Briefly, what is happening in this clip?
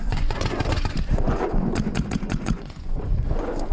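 Paintball markers firing in rapid strings of sharp pops, mixed with shouting voices.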